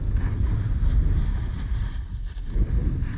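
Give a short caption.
Wind buffeting the microphone of a pole-mounted camera on a snowboarder riding downhill.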